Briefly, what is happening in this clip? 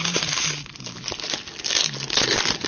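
Foil trading-card packs being torn open and unwrapped by hand: continuous crinkling and rustling of the foil wrappers, with frequent sharp crackles as the foil is ripped and crumpled.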